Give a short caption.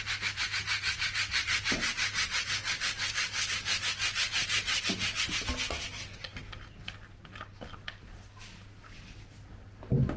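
Green plastic sieve shaken hard with ground cocoa powder, a fast, even scraping as the powder is sifted through the mesh onto an aluminium tray.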